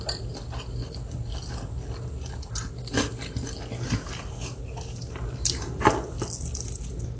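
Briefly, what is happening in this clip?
A person chewing and biting into a honey barbecue chicken wing, with soft, scattered mouth clicks over a steady low hum.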